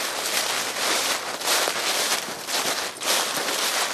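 Footsteps crunching and rustling through a thick layer of dry fallen leaves on a steep slope, in an uneven series of steps.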